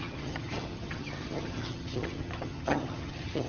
Eggenberg, Graz, Österreich - People at FH JOANNEUM